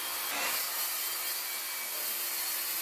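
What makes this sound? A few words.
circular saw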